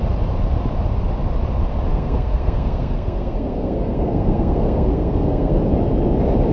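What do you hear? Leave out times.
Steady, muffled rush of wind buffeting a GoPro microphone on a hang glider in flight.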